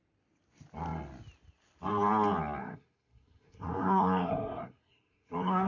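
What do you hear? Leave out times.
A calf bawling, its head trapped in a tree hollow.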